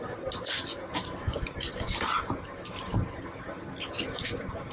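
Hands handling a cardboard iPad box and lifting the film-wrapped tablet out of it: a few scattered taps and rustles, the sharpest about two-thirds of a second in and again about two seconds in.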